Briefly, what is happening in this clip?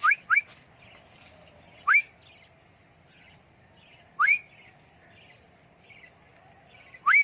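A man whistling short, rising recall whistles to call back a lost budgie.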